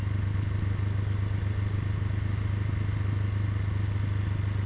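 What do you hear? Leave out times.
Honda Rebel 500's parallel-twin engine running at steady, even revs while the motorcycle rolls slowly downhill.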